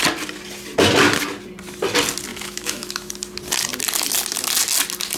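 Foil trading-card pack wrapper crinkling and tearing as it is ripped open by hand, in uneven bursts, the loudest a little over half a second in.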